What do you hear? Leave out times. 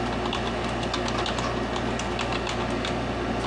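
Continuous typing on a low-profile white wireless computer keyboard: a steady patter of soft key clicks with an occasional louder keystroke. The typing is not so loud.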